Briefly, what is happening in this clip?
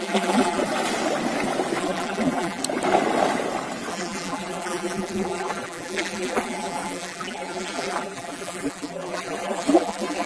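Continuous sloshing and churning of river water as horses wade through it, with small splashes here and there.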